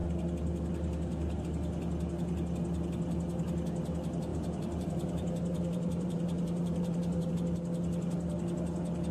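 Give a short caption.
Automatic V-fold hand towel paper machine running steadily: a constant mechanical hum with a fast, even clatter.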